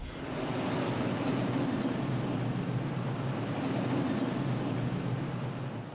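Pickup truck engine running steadily with road noise, after a short low thump at the very start.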